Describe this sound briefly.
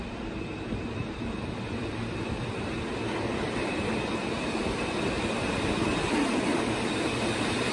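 New York City subway train running, with a steady rumble and hiss that grows slowly louder.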